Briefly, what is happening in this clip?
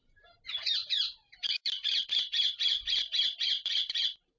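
Indian ringneck parrot squawking during mating.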